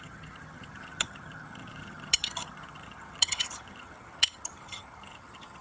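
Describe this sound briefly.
Metal spoon clinking and scraping against a glazed ceramic bowl of rice and soup.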